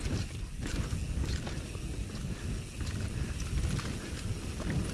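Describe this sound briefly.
Mountain bike riding fast down a dirt trail: tyres rolling over dirt, leaves and roots with a steady rumble, and the bike rattling and clicking over the bumps.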